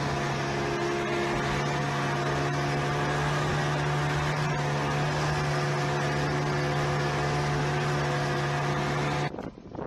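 Outboard motor on a small aluminium boat running steadily at speed, loud, with a constant hum under the rush of wind and spray. It cuts off suddenly near the end, and a much quieter sound follows.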